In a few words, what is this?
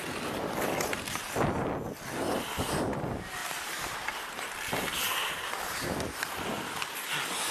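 ice skates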